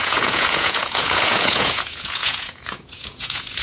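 Small plastic sachets of round diamond-painting drills crinkling as they are handled, loudest for about a second midway.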